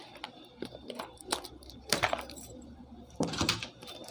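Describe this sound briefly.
Plastic wrap on a small earbud box being torn open by hand: irregular crinkling and sharp crackles.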